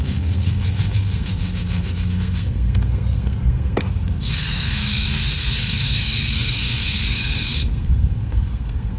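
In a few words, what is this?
scrub brush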